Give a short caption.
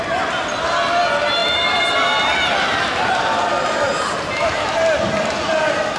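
Indistinct voices of players and spectators calling out over a basketball game, several at once.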